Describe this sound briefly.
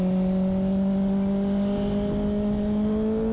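Kawasaki Ninja ZX-25R's 250 cc inline-four engine through a Yoshimura R11 exhaust, under way at steady mid-range revs. The pitch sags.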